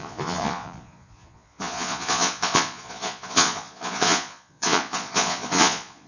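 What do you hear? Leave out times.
A fork clattering against a bowl as eggs are beaten by hand, in quick, irregular strokes.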